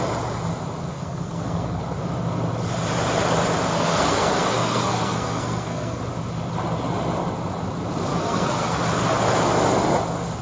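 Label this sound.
waves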